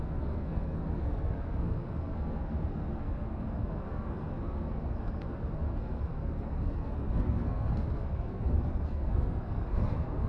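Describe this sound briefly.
Inside a moving city transit bus: steady engine drone and road rumble filling the passenger cabin, with a couple of faint rattles or clicks.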